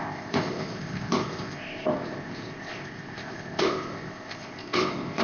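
A long metal ladle stirring beef in a large metal pot over a wood fire, knocking and scraping against the pot about six times, with a brief metallic ring after some strikes, over the steady sizzle of the cooking meat.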